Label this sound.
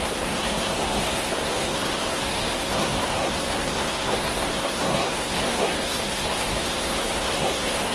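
creek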